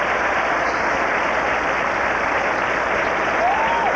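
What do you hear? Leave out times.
Large stadium crowd applauding and cheering, a steady dense wash of clapping.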